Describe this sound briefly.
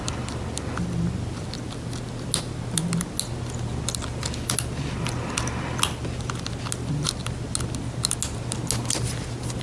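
Steel lock pick working the pin tumblers of an EVVA euro cylinder under light tension: irregular sharp metallic clicks as pins are lifted and drop back.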